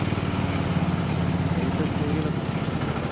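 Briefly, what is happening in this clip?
A police jeep's engine running steadily close by, with people's voices over it; the sound changes abruptly a few times where the footage is cut.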